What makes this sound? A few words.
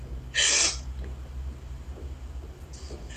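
breathing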